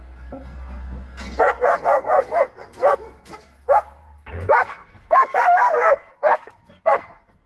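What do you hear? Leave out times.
A stray dog barking: quick runs of short barks.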